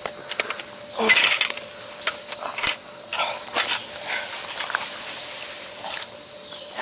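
Scattered rustles and clicks of movement, with a louder rustling burst about one and a half seconds in and a sharp snap about a second later, over a steady high-pitched whine.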